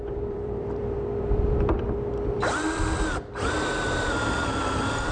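Cordless drill with a stepped pocket-hole bit boring pocket holes in oak through a pocket-hole jig. The motor whines in a short burst about two and a half seconds in, then again in a longer run of about two seconds, its pitch dipping a little as the bit cuts.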